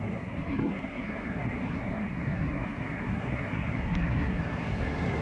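Embraer Phenom 300 business jet's twin Pratt & Whitney Canada PW535 turbofans running at low taxi power: a steady jet rush with a faint high whine.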